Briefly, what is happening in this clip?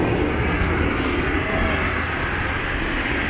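Steady city street ambience: a low hum of distant traffic, with faint voices now and then.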